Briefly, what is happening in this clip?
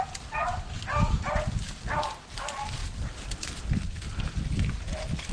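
Rabbit hounds baying in a run of short, repeated calls as the pack runs a rabbit's track, with a low rumble underneath.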